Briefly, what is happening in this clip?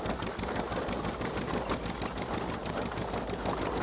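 Narrowboat's diesel engine running steadily while the boat is under way, a rapid even mechanical clatter over a low hum.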